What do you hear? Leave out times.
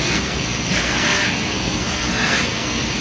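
Steady running noise of workshop machinery.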